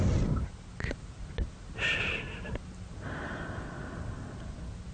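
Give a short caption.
Soft breathy exhales, sigh-like, from an ASMR performer, broken by a few sharp mouth clicks.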